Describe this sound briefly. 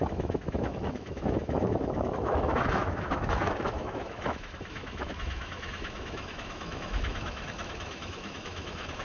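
Engine of a river pontoon ferry running under way, with heavy wind buffeting the microphone.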